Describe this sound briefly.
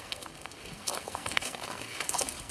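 Footsteps scuffing and crunching on a dusty, debris-strewn dirt floor, with scattered short clicks and knocks at irregular intervals.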